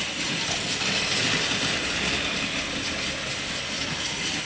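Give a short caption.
Battery-powered Plarail toy trains (100 series Shinkansen) running on plastic track.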